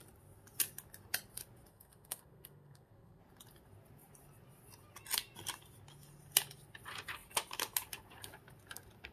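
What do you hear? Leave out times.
Plastic protective wrap on a new smartphone being handled and picked at by fingers.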